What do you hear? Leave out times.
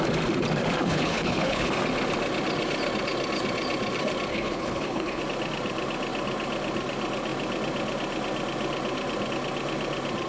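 Vehicle engine idling steadily, heard from inside the car's cabin.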